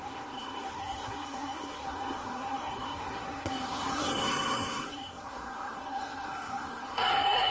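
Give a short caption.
Upright vacuum cleaner running through its hose attachment: a steady high whine over the hiss of rushing air.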